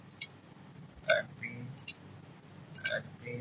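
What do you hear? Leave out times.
Computer mouse clicking several times at irregular intervals, short sharp clicks.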